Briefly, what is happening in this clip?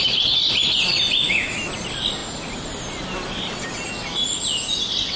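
A chorus of songbirds chirping and twittering.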